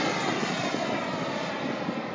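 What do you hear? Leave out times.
JetCat P140RX model jet turbine at high power during an RC jet's takeoff run: a high whine over a rush of exhaust.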